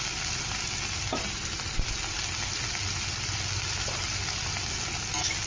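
Chopped onion, tomato and ground spices sizzling steadily in a stainless steel kadhai while the masala is fried. A steel spatula knocks sharply against the pan about one and a half seconds in, and stirring brings a few light clinks near the end.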